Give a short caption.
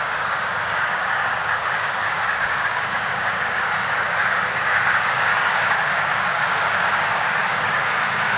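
Ford tractor running while it drives a Vicon Fanex 1103 rotary hay tedder, the spinning rotors and tines tossing cut grass.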